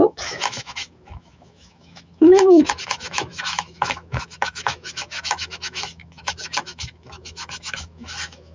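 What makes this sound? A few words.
paper rubbing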